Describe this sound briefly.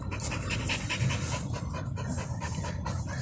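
A dog panting, a run of short, breathy pants.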